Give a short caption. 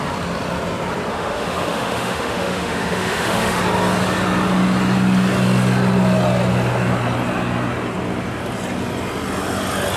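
Steady low engine hum over the general din of a busy harbour quay.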